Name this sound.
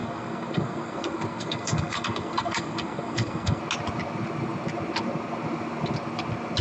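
computer keyboard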